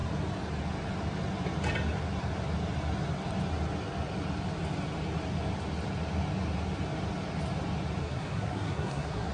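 Steady low rumble of broth simmering in a stainless steel wok on a cooktop. A few light metal clinks come about one and a half seconds in and again near the end.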